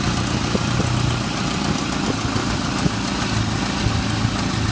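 1993 Nissan pickup's 2.4-litre four-cylinder engine idling steadily, heard close up at the exhaust manifold. The exhaust is plainly audible, which the owner suspects is a leak right at the manifold.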